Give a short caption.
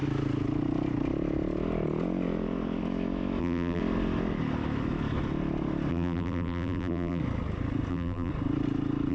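A motor engine running continuously.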